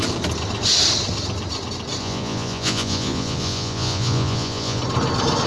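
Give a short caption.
Isuzu GXZ tractor unit's diesel engine running, heard from inside the cab while the truck drives slowly through traffic, its low note shifting as it pulls and slows.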